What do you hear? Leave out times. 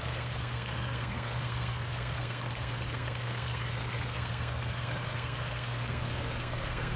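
Display fountain's water streams falling and splashing into the pond as a steady, rain-like hiss, with a low steady hum beneath.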